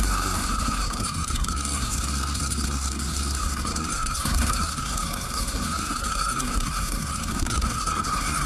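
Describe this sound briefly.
Racing go-kart engine running at speed, a steady drone, with heavy wind rumble on an onboard camera microphone.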